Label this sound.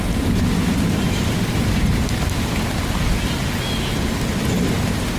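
thunder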